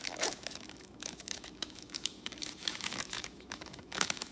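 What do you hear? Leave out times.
Foil wrapper of a Panini Select baseball card pack crinkling and tearing in quick crackly bursts as the pack is opened and the cards are slid out.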